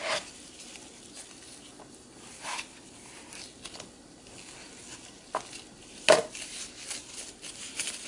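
A few short knocks and scrapes of a plastic spatula against a plastic mixing bowl as stiff cookie dough is scooped out, the loudest a little before the end. Near the end, light crinkling from disposable plastic gloves as the dough is rolled into a ball.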